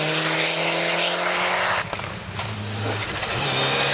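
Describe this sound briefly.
Several rally cars driven flat out one after another on a loose gravel stage: engines revving high and dropping sharply at each gear change, with tyres scrabbling on the gravel.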